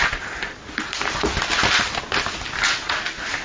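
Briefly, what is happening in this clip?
Thin Bible pages being flipped through while looking up a verse: a run of irregular paper rustles and crinkles.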